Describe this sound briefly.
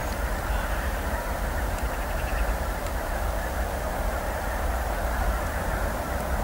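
A large flock of geese calling all at once, a continuous distant din of many overlapping honks, with a low wind rumble underneath.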